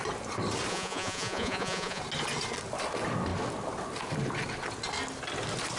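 Irregular clatter and clinks of dishes and metal utensils in a working commercial kitchen, a string of short sharp knocks over a steady background hum.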